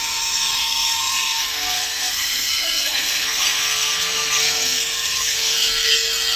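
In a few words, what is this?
electric shaver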